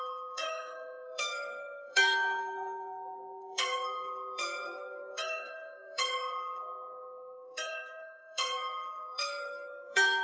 Grand Place, Harnes, France - Harnes - église St Martin - carillon automatisé
Harnes - église St Martin - Ritournelles automatisées et heures (10h et 11h)
France métropolitaine, France, June 2020